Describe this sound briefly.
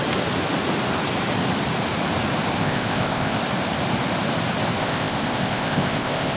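Steady rushing of a swollen, fast-flowing river running over rapids.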